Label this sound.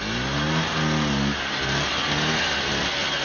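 vehicle engine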